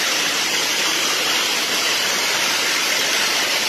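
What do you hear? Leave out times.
Hail and rain falling.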